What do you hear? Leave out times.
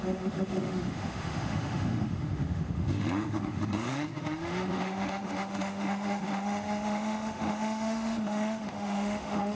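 Suzuki Samurai's engine revving hard and held at high revs as it churns through a deep mud hole.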